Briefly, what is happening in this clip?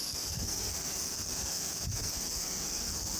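A steady, shrill chorus of summer cicadas in the trees. It drops out and changes level abruptly several times.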